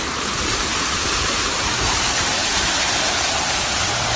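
Fountain water jets splashing steadily into the basin.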